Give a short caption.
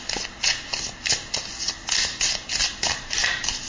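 A tarot deck being shuffled by hand.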